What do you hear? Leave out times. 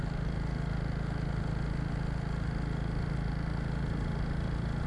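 A vehicle's engine runs steadily under way, with a deep drone and wind and road noise.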